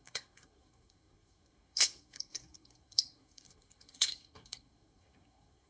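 Eggshells cracking and clicking as eggs are separated: scattered sharp cracks, the loudest about two seconds in and again a couple of seconds later, with a few softer clicks between.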